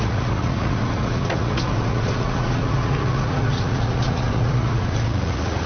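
Polaris Ranger UTV engine running steadily as it drives off-road over the forest floor, heard from the open cab, with scattered sharp clicks and snaps. The engine note drops slightly near the end as the vehicle eases off.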